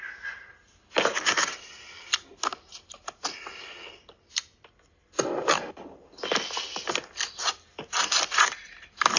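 Hands working at an apartment door and its doorbell camera: uneven bursts of clattering, scraping and knocking against the door, growing busier in the second half.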